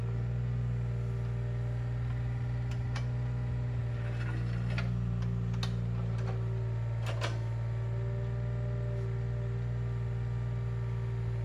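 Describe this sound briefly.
Mini excavator's diesel engine running steadily while the machine works.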